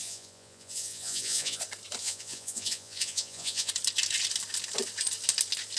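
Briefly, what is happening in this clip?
Hot oil in an aluminium wok crackling and spitting as whole spices and dried red chillies fry in it: the tempering stage.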